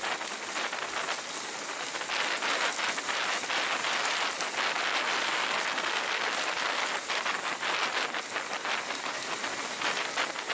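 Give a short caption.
Bicycle tyres rolling over loose gravel.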